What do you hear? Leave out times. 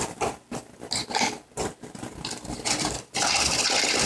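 A metal spoon scraping and clinking in a bowl while stirring the slime mixture.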